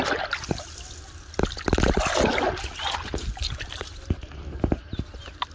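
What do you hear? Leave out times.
A big hooked fish splashing and thrashing in shallow water as it is hauled in to the bank, in several rough bursts.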